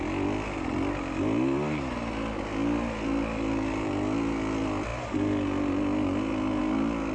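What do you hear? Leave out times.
Off-road motorcycle engine running close by, revved up and down again and again in short swells over a steady low note, as on a rocky hill climb.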